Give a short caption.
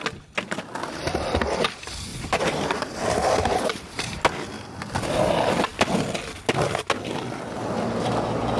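Skateboard wheels rolling over concrete and asphalt, broken again and again by sharp clacks of the board popping, hitting and landing.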